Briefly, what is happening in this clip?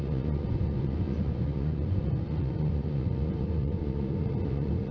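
Airliner cabin noise in flight: the steady roar of the turbofan engines and the rushing air, heard from a window seat over the wing. A steady engine hum runs through it, wavering slightly in pitch.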